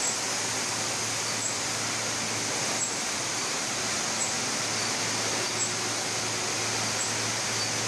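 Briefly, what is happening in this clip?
Steady, loud hiss and low hum of a textile mill hall with its machines running and overhead high-pressure humidifier nozzles spraying fog.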